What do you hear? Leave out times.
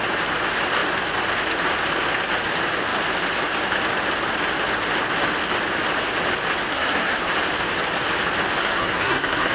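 Steady rain falling, a constant even hiss that neither builds nor fades.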